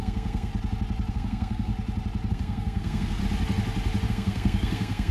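Jawa 42 Bobber's single-cylinder engine idling, heard close at the exhaust: a steady, even pulsing beat.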